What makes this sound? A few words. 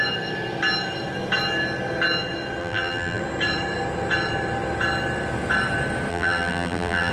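locomotive bell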